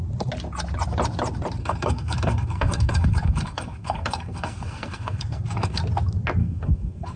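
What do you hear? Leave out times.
Hand-held vacuum brake bleeder pump squeezed at a front brake caliper, drawing brake fluid and air out through the bleeder screw.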